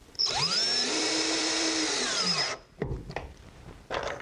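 Cordless screw gun driving a stainless steel screw through a plastic pipe adapter ring into a pilot hole in a plastic septic tank: the motor whines up quickly, runs steadily for about two seconds, then winds down.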